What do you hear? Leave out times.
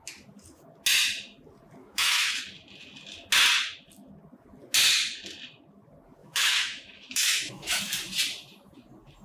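A few quick toothbrush scrubbing strokes.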